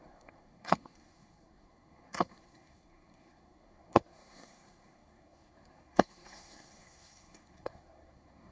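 Four sharp chopping strikes about one and a half to two seconds apart, then a lighter knock near the end.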